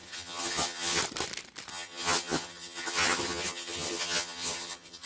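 Clear plastic bags crinkling and rustling in the hands as a packet of small zip bags of round acrylic diamond-painting drills is unpacked, a fast, irregular run of crackles.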